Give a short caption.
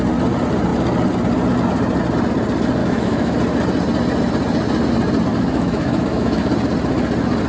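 Troy-Bilt Bronco riding lawn mower running steadily while it mows and shreds leaves, its engine and deck blades making one even, continuous drone.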